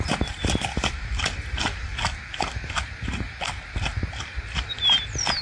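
Sorrel Quarter Pony mare's hooves at a walk on a wet dirt road, about three faint hoofbeats a second, growing fainter as she moves away. A bird chirps near the end.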